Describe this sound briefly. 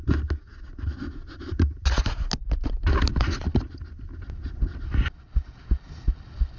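Footsteps on a sandy path heard through a body-worn action camera, as dull low thumps with scraping and rustling between them.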